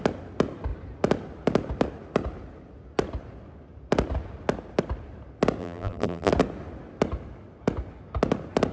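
Aerial fireworks shells bursting in a rapid, irregular string of loud bangs, often two or three a second, each trailing off in a short echo, with a couple of brief lulls.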